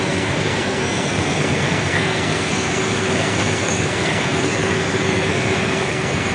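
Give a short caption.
Steady urban traffic noise with a faint steady hum.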